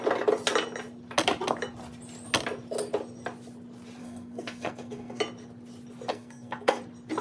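Scattered light clinks and knocks as a rubber drive belt is handled and routed around the pulleys of a steel Cub Cadet 50-inch mower deck, with a faint steady hum underneath.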